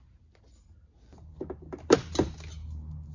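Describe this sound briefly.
Plastic trim clips popping loose and the door card of a 2005 Peugeot 407 knocking and creaking as it is levered off the door with a plastic trim tool.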